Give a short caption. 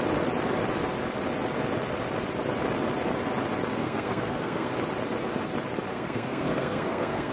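Heavy rain falling steadily: a dense, even hiss with no breaks.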